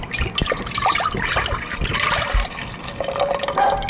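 Orange juice pouring from a carton into a nonstick pot, splashing on the bottom with an uneven, bubbling gurgle.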